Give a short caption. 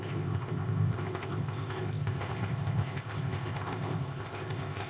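Shorting substation transformer arcing steadily: a loud, continuous low electrical buzz with crackling over it, the sound of a sustained high-voltage fault arc.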